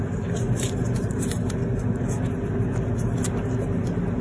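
Light handling of a smartwatch as fingers pick at the clear plastic protective film on its back: scattered faint ticks and rustles over a steady low hum.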